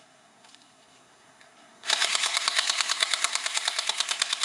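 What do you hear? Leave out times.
Clear-bodied airsoft MP5 firing: several separate sharp shots.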